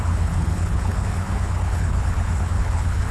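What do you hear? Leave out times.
Steady low background hum.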